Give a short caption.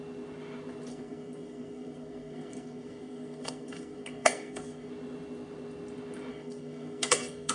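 A spatula scraping and tapping a stainless steel saucepan while scooping thick filling into squash shells: a handful of scattered scrapes, taps and soft wet plops, over a steady background hum.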